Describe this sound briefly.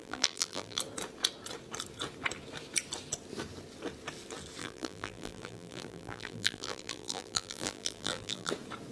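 Close-miked mouth sounds of a person biting and chewing sauce-coated food from a skewer.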